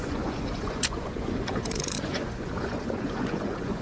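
Wind buffeting the microphone and water rushing along the hull of a kayak under way, a steady rumbling wash. A single sharp click comes about a second in, and a short rattle of rapid clicks follows a moment later.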